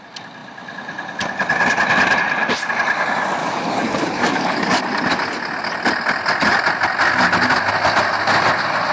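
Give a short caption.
Scania R500 truck with a straight-pipe exhaust and a V8 engine passing close by. It is very loud and distorted on a phone microphone, with a crackling rattle.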